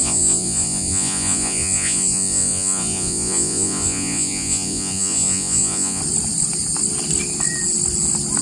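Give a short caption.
Steady chorus of insects: several high, even trills sound at once without a break, one of them finely pulsed. A few faint clicks are scattered through.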